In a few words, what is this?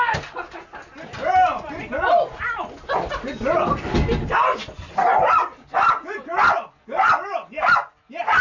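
dog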